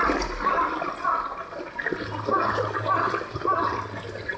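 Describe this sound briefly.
Small shallow stream running and babbling over rocks.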